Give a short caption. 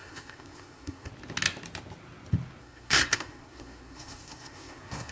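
A few short, scattered scrapes and taps of paper being handled on a table, including the quick swipes of a snail tape-runner laying adhesive on a paper label.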